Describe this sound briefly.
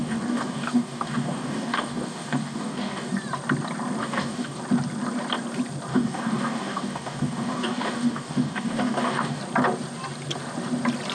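A paddle dipping and pulling through water, with many small irregular splashes and drips.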